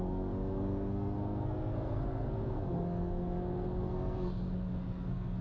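Audi S3 (8Y)'s turbocharged 2.0-litre four-cylinder on an E85 Stage 1 tune, accelerating hard, heard from inside the cabin. The engine pitch climbs steadily, drops sharply with an upshift about three seconds in, and climbs again. About four and a half seconds in it levels off to a steady, quieter note.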